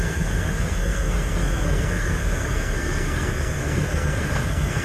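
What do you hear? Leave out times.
HO-scale model train rolling along the track, heard from a camera riding on it: a steady low rumble with a thin, steady whine above it.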